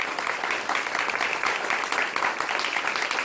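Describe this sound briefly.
Audience applauding.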